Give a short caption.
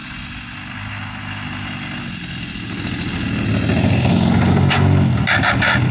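Desert Aircraft DA-70 twin-cylinder two-stroke gas engine of a large RC plane, fitted with a canister muffler, running at low throttle and growing louder as the plane comes in to land and passes close.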